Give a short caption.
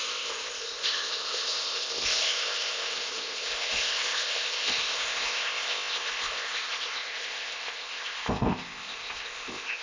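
Marinated chicken wing pieces sizzling as they go into hot olive oil in a pot, a steady frying hiss that starts suddenly.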